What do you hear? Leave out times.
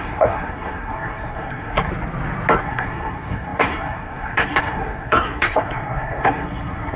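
Heavy butcher's cleaver chopping buffalo trotters on a round wooden chopping block, splitting the bone. There are about two dozen sharp, irregular chops, often in quick pairs, with short pauses between them.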